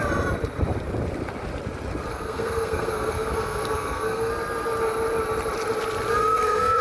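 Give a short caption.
Electric mountainboard's motors whining while riding, the whine sliding up and down in pitch as the board speeds up and slows, over a steady low rumble of the wheels rolling on the ground.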